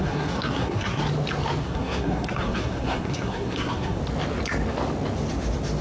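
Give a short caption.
A person chewing mouthfuls of Lucky Charms cereal, crunching.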